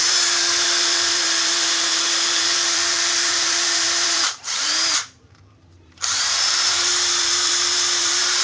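Cordless impact driver running free with no load. The motor spins up with a rising whine, holds a steady whine for about four and a half seconds and stops abruptly, gives one short blip, then runs again steadily for about three and a half seconds and stops sharply. The abrupt stops are the electric brake working.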